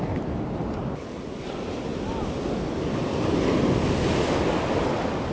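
Ocean surf breaking and washing over the sand close by, the wash swelling loudest about halfway through, with wind buffeting the microphone.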